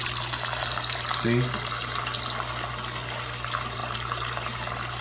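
Steady trickling and rushing of water circulating through a running saltwater reef aquarium, over a low steady hum.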